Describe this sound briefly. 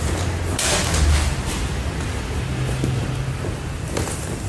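Plastic packaging bag rustling and crinkling as clothing is handled and pulled from it.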